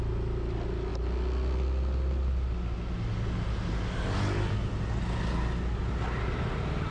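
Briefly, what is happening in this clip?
Yamaha Aerox scooter engine running at riding speed, its pitch shifting a couple of times with the throttle.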